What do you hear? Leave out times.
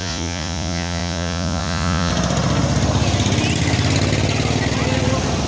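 Roadside traffic.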